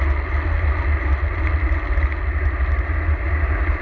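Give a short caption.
Steady wind buffeting on a bike-mounted action camera's microphone, mixed with the rumble of road-bike tyres on tarmac.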